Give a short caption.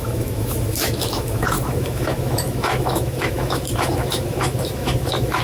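A person chewing a mouthful of karaage (Japanese fried chicken) topped with mentaiko mayonnaise, close to the microphone: a steady run of small wet clicks and crunches of mouth and food.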